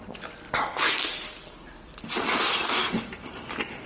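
A person gnawing and slurping sticky, gelatinous meat off a braised cow hoof. There are two noisy slurps, a short one about a second in and a longer, louder one just past two seconds, with wet chewing clicks between them.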